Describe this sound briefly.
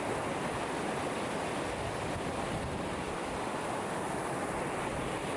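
Lake Erie surf.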